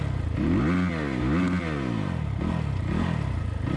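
SSR SR300 dirt bike's single-cylinder four-stroke engine, fed by a newly fitted Lectron carburetor, revving up and dropping back twice, then several shorter, smaller blips. It picks up cleanly each time, with no bog.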